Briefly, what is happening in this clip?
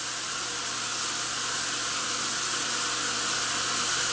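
Water spraying in a steady hiss onto a bare foot and a tiled floor, slowly growing louder.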